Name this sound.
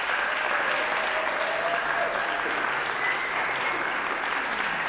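audience applause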